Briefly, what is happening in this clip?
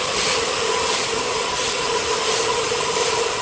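Horizontal band sawmill running, its blade cutting lengthwise through a large log.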